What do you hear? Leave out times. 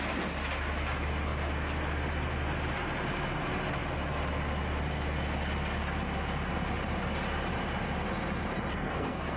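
Heavy machinery running steadily, with wood cracking and splintering as logs are fed into a drum wood chipper's rotating toothed drum.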